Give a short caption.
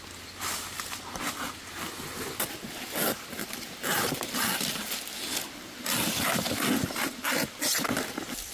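Large banana leaves and dry stalks rustling and crackling as they are cut, handled and folded.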